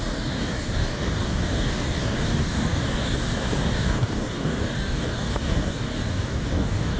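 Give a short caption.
Big ocean waves breaking against coastal rocks, a continuous wash of crashing, churning white water, with wind rumbling on the microphone.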